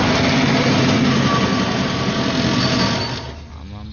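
Car engine running as the SUV pulls up, fading out about three and a half seconds in.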